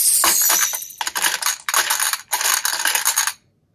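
Small plastic beads clattering in a metal muffin-tin cup in several short rattling bursts, cutting off suddenly near the end.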